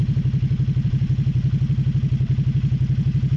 Sound effects > Other mechanisms, engines, machines
puhelin clip prätkä (9)
Supersport, Motorcycle